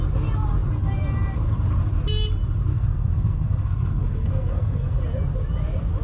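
Steady low rumble of idling trucks and heavy equipment, with one short vehicle horn toot about two and a half seconds in.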